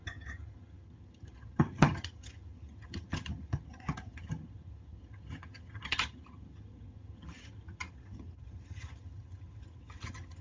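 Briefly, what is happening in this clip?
Hand work on a stick broom head: scattered metallic clinks and taps from a tin strip being shaped and fitted around a bundle of stiff sticks, with rustling of the sticks and two sharper clicks.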